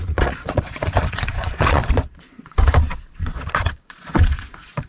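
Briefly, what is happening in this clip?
Camp gear being handled: metal cups and utensils clinking and clattering, with knocks and rustles as things are lifted in and out of a plastic storage box.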